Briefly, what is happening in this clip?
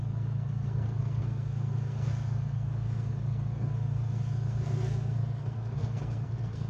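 Engine running steadily with a low drone, heard from inside a moving vehicle's cab, over the hiss of tyres on a wet road. Several short hisses rise and fade now and then.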